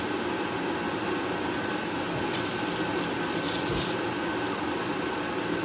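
Steady sizzle of shredded roast chicken frying in a pan, with a kitchen tap running into a stainless steel sink for a second or two about two to four seconds in.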